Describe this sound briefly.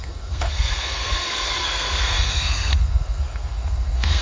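Cordless drill working into pallet wood.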